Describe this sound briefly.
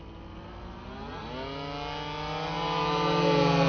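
Two radio-controlled model airplanes flying overhead, their engines buzzing.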